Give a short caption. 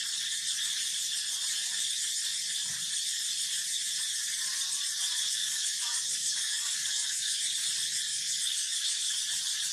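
Steady, high-pitched insect drone, several buzzing pitches layered together at an even level.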